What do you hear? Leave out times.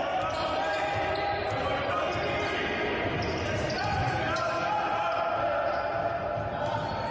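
A basketball being dribbled on a hardwood court, knocking again and again, over indistinct raised voices of players and coaches. The sound echoes around a large hall.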